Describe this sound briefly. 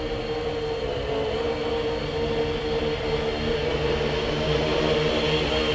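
Electric motors and propellers of an R/C Lunar Module quadcopter in flight.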